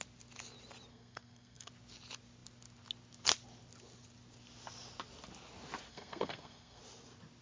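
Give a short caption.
Plastic bags crinkling as they are gathered up by hand.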